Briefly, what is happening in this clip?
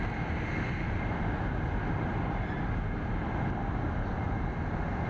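Steady running noise heard inside a Shinkansen carriage at speed: a dense, even rumble with a faint high steady tone over it.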